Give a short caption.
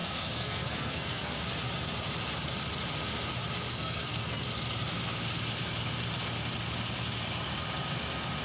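An 8070 combine harvester working a rice paddy: its diesel engine and threshing machinery run steadily and loudly without change.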